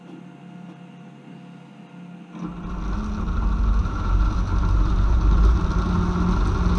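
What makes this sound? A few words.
electric motor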